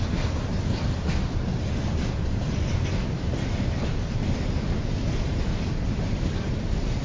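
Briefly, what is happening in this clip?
Freight train drawing closer: a low rumble of wheels that grows steadily louder.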